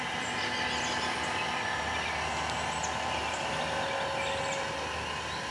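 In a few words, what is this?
gate opener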